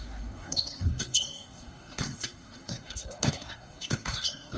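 Basketball bouncing on a hard outdoor court, dribbled several times at about one bounce a second, with a few short high sneaker squeaks about a second in.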